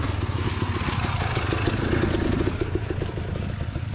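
Off-road vehicle engine running steadily at low revs, with a fast, even pulse.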